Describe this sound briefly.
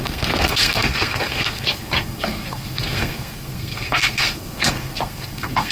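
German shepherd tearing and scraping at wallpaper with its teeth: irregular scrapes and small clicks, louder in a few short bursts.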